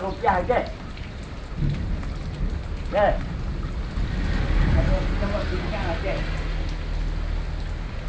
泰雅商號, 大同鄉崙埤村 - Rainy Day
In a small shop doorway, Rainy Day, Thunderstorm, Small village, Traffic Sound, At the roadside
Sony PCM D50+ Soundman OKM II